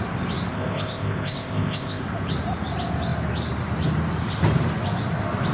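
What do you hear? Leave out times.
A bird chirping.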